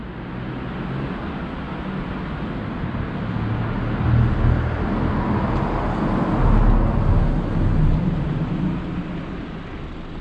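A car driving by on the street: engine rumble and tyre noise grow louder, are loudest about two-thirds of the way through, then ease off.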